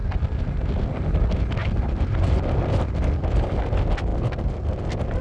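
Strong wind buffeting the microphone: a heavy, uneven low rumble that gusts louder in the middle.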